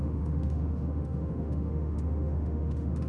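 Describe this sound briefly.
Steady cabin noise of a jet aircraft in cruise flight: a constant low rumble of engines and rushing air with a faint even hum. A few faint ticks sound here and there.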